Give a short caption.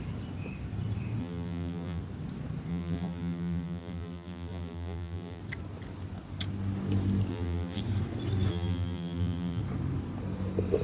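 Close-up eating sounds: chewing, lip smacks and small mouth clicks as a man eats stewed grouper head by hand.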